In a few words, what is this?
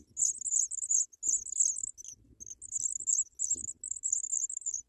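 nestling birds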